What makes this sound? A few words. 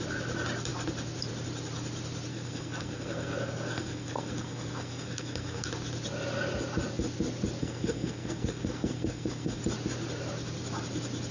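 pencil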